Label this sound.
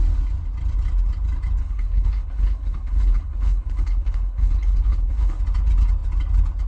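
truck engine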